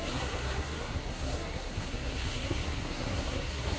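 Steady low rumble of an AC sleeper bus on the move, heard from inside its curtained cabin, under an even rush of air from the overhead AC vent.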